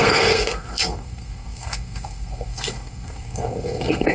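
Close-miked chewing of crispy breaded pork cutlet, crunchy and wet, with a burst of crunching at the start, one sharp click about a second in, then softer chewing that picks up again near the end.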